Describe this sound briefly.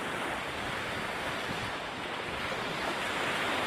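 Storm wind and heavy surf breaking.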